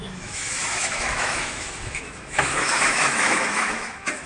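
Street traffic in a narrow market lane: a motorbike engine running close by, with a sudden louder rush of noise about two and a half seconds in that lasts a second and a half, then a sharp click near the end.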